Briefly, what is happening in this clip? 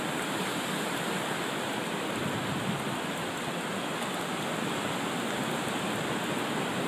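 Hurricane wind rushing through tall trees.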